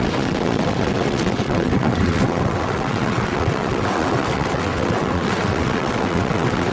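Wind rushing and buffeting through an open window of a car moving at road speed, with road noise underneath; a steady, loud rush.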